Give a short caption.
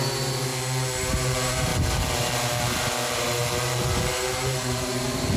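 Six-rotor drone hovering, its propellers giving a steady buzzing hum whose pitch rises and falls as the motors adjust thrust. Low rumbles of wind on the microphone come and go.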